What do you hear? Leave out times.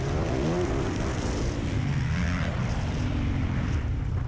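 2020 Yamaha YZ450F's single-cylinder four-stroke engine, heard close up on the bike as it is ridden, revving up and dropping back over and over.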